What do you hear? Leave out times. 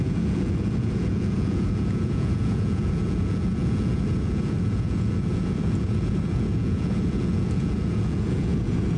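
Cabin noise inside a Boeing 737-800 on final approach: a steady low rush of airflow and engine noise.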